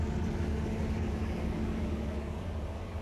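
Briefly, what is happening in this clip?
Scania R tractor unit's diesel engine idling steadily, a low even hum heard from inside the truck's cab.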